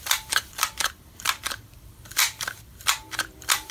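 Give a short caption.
Cheap plastic ratcheting bar clamp being squeezed over and over, its trigger mechanism clicking as it ratchets along the bar.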